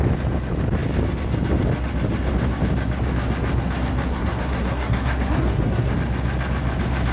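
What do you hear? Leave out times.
Diesel engine of a ride-on twin-drum roller running steadily as it compacts a gravel ramp.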